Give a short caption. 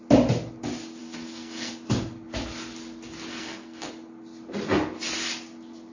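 Clear packing tape being pulled off its roll and pressed onto a plastic-wrapped cardboard box, with crinkling plastic and several knocks of hands against the box.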